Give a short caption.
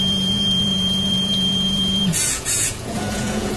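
Home-built 3D printer running a print.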